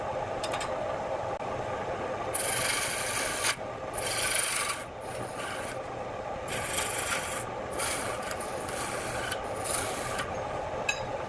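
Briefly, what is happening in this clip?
Wood lathe running with a redwood blank spinning while a hand-held pad is pressed against it, giving repeated hissing, rubbing strokes.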